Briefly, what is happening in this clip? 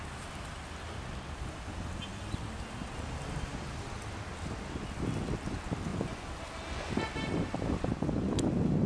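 Outdoor urban ambience: a steady wash of road traffic with occasional horn toots and distant voices.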